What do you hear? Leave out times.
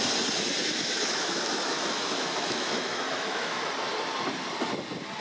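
Hitachi Class 800 bi-mode train passing under its underfloor diesel engines.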